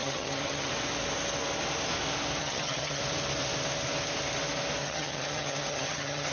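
Steady hiss with a faint, even hum and no change in level, broken only by a faint tick or two about two and a half seconds in.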